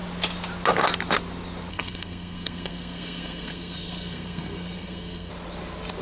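A steady low hum, broken about half a second in by a quick cluster of sharp clicks and knocks, with a few fainter single clicks afterwards.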